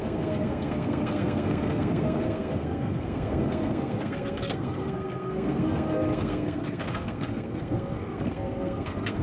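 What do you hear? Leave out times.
Cat D5K LGP bulldozer's diesel engine running under load with its steel tracks clanking as it pushes dirt, heard from inside the cab. A whining tone wavers in pitch.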